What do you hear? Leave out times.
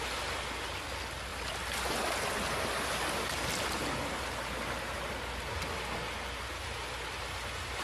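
Small waves breaking and washing up a beach.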